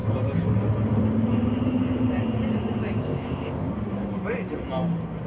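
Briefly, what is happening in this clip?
Inside a Mercedes-Benz Citaro C2 city bus under way: its diesel engine and ZF EcoLife automatic gearbox run with a steady low drone that swells and eases as the bus pulls and slows.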